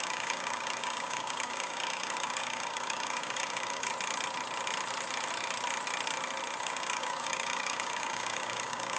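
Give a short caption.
A steady mechanical hum with hiss that does not change and has no distinct sounds in it.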